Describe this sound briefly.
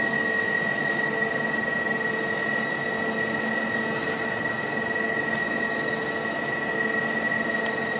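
Steady machine hum with a constant high whine from a powered-up CNC lathe standing idle with its spindle stopped. A few faint clicks of control-panel keys sound over it.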